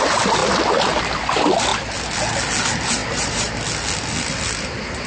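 A hooked sturgeon thrashing and splashing at the water's surface while being played on the rod, loudest over the first two seconds, then quieter splashing.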